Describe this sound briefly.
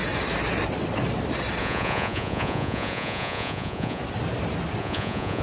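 Napkin packing machine running steadily.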